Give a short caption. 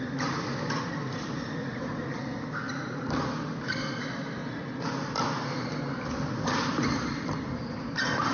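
Badminton rally.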